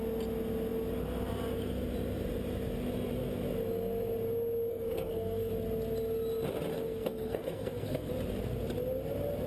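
Hydraulic excavator running, its diesel engine and hydraulics giving a steady drone with a whine, as the arm and bucket dig and swing. A few clanks come about seven seconds in.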